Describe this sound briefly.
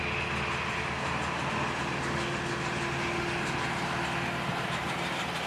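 Airbus A320-family airliner's jet engines running at idle as it taxis past: a steady hum with several held tones.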